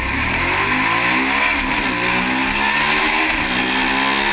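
Ducati Monster's 90-degree V-twin engine accelerating hard up through the gears, heard from the rider's seat: the pitch climbs, drops at an upshift about one and a half seconds in, climbs again and drops at another shift near the end.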